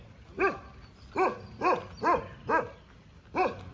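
A dog barking repeatedly: six short barks, each rising and falling in pitch, most of them about half a second apart.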